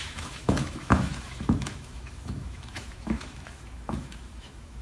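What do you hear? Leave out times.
Footsteps of a bull terrier puppy and the person following it across a hard floor.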